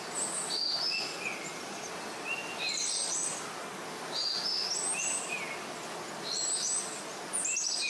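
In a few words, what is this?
bird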